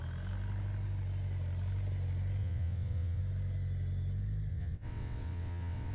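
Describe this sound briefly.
Farmall Cub tractor's small four-cylinder engine running steadily while plowing snow, growing louder as it approaches, its note changing a couple of times along the way.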